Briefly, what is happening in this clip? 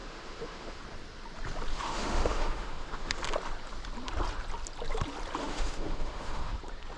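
Someone wading through shallow river water in waders, splashing with each stride.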